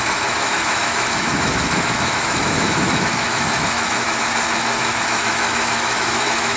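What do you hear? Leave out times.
Diesel engine of an XJ968-23 block handler running.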